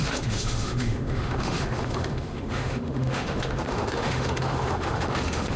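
Ambulance stretcher (gurney) rattling and clicking as it is pulled out and wheeled, with scattered metallic knocks over a low steady hum.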